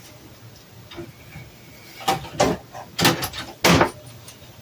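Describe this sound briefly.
Irregular clicks and knocks of an expansion card and metal chassis parts being handled as the IBM EGA card is fitted into an open IBM 5170 PC.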